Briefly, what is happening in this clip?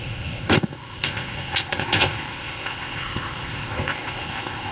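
Sharp clicks as a small gas canister lantern is lit with an extendable torch lighter, five in all.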